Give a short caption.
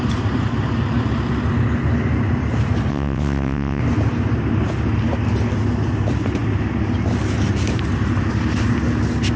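Steady low drone of an engine running.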